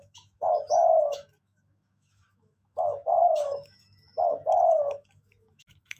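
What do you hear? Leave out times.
Spotted dove cooing.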